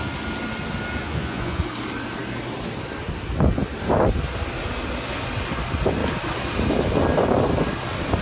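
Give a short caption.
Wind buffeting the microphone on a moving boat over the steady drone of a boat engine and rushing water.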